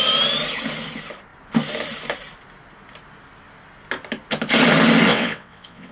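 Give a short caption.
Power drill-driver running in four short bursts, backing screws out of a washing machine, its motor whine wavering in pitch.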